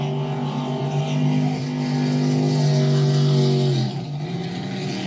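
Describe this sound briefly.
Racing drag boat's engine running hard at full throttle on a pass.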